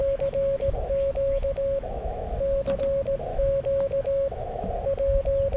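Elecraft KX3 transceiver sending a CW call from its memory keyer: a single steady tone keyed on and off in Morse code dots and dashes. Short patches of receiver hiss come through in the longer gaps between characters.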